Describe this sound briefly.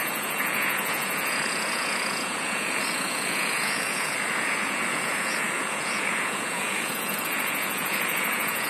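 Insects and frogs chorusing together in a steady, dense trilling chorus.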